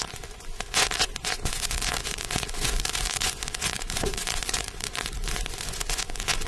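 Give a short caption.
Surface noise of a 45 rpm vinyl single played in a silent stretch of groove: a steady run of crackles and small ticks.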